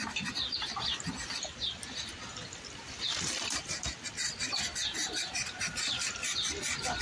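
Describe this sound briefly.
Knife blade scraping bark off a shrub branch in runs of rapid rasping strokes.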